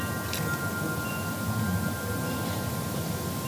Lion Street, Rye, East Sussex, UK - Windchimes outside the tiny book store
I noticed a bell tower at the top of the street and wanted to hear the clock strike the hour. We wandered up there and noticed the sound of some wind chimes hanging outside a shop marked "tiny book store". It was a very windy day but I managed to get into a corner against the thick church walls to shield my recorder from the worst of the blasts. This gives the recording a bit of a claustrophobic feeling I think, as you can hear sounds reflecting back from a thick stone wall in a confined area. Alas with EDIROL R-09 and its little fluffy wind cover there is not much more to be done other than trying to find a non-windy spot! A pigeon started cooing, some people passed by, chatting, and our paper bag from Simon's pie shop rustled in the wind. The clock struck the hour about three minutes past the hour.